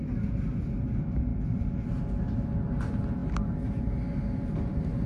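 Steady low rumble of a push-pull commuter train running, heard from inside a passenger coach, with one brief sharp click about three and a half seconds in.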